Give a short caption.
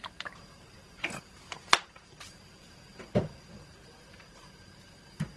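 Kitchen knife slicing onion and potato on a wooden cutting board.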